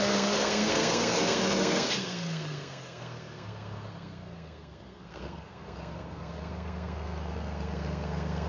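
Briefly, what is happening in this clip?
Turbocharged Pro Stock diesel pulling truck at full throttle hauling the pulling sled.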